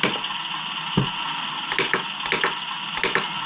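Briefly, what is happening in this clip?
Plastic button and scroll-dial clicks on a RadioLink RC transmitter as its menus are stepped through, about ten sharp clicks, several in quick pairs.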